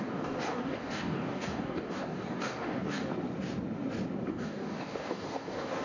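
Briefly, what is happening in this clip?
Steam train hauled by Bulleid West Country Pacific 34046 Braunton running along the line, heard from an open carriage window.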